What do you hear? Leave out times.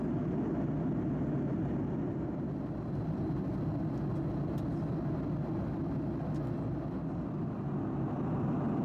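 Steady cabin noise inside a Boeing 737 MAX 8 airliner.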